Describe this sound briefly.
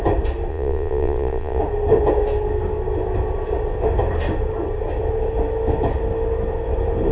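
Tobu 6050-series electric train running under power, its TM-63 traction motors whining in a tone that rises slowly as the train gathers speed. Under the whine there is a steady low rumble.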